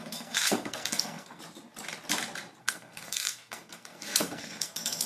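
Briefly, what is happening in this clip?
Beyblade spinning tops launched one after another into a plastic stadium, clattering and knocking against each other and the stadium walls in irregular runs of sharp clicks and rattles, with short pauses between.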